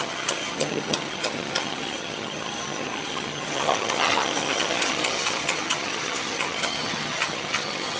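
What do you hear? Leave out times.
Construction-site machinery running in a steady din, with scattered metallic clanks and knocks.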